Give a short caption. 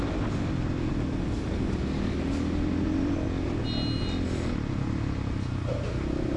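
Dirt bike engine running steadily at moderate revs while ridden along in one gear, its pitch rising and falling a little with the throttle, mixed with riding noise.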